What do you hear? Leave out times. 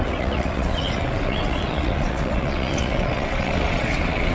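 Steady outdoor snowstorm ambience: an even hiss with a faint drone of distant traffic and scattered faint bird chirps.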